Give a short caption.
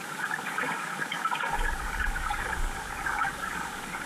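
Underwater ambience recorded by a GoPro in its waterproof housing: a steady watery hiss dotted with many small clicks and crackles.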